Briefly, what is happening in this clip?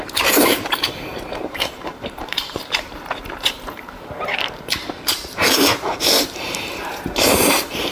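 Close-miked eating sounds: wet mouth clicks and chewing of chewy stuffed meat.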